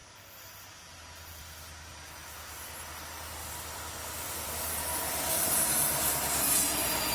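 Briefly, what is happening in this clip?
WDP4B diesel locomotive (EMD 16-cylinder two-stroke engine) running closer and louder as it approaches.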